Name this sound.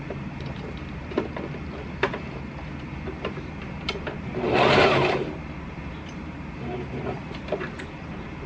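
sewing machine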